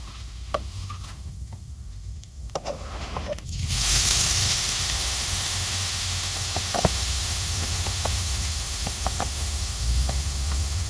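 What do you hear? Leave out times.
Flour-battered eggs deep-frying in a pan of hot oil.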